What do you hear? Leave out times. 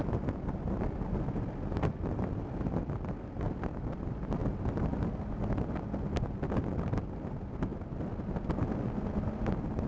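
Off-road vehicle driving on a rough, dusty dirt road, heard from inside the cab: a steady engine and tyre rumble with frequent short knocks and rattles.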